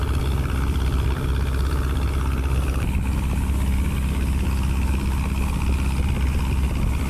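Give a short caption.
Motorboat engine running steadily with a low hum.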